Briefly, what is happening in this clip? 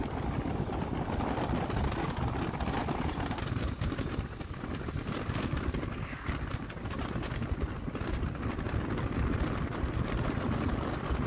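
Wind and road noise from a moving car for most of the stretch.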